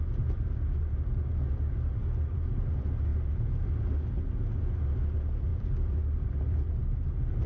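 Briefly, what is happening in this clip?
Audi car being driven: a steady low rumble of engine and road noise.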